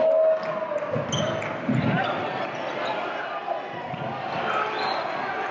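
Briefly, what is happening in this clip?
Live game sound in a gymnasium: a basketball bouncing on the hardwood floor.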